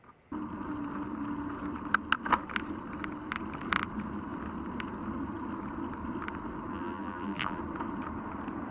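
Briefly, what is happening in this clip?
Wind and road noise on a handlebar-mounted action camera on a mountain bike riding on pavement, with a steady low hum and scattered sharp clicks and rattles from bumps.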